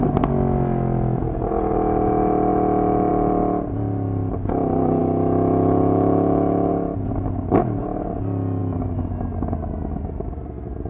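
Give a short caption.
Yamaha MT-10's crossplane inline-four through a decat full exhaust system, under way.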